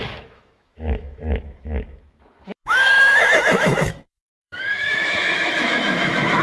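Hippopotamuses giving a run of low grunting pulses, then horses whinnying twice: a short whinny around halfway and a long, louder one near the end.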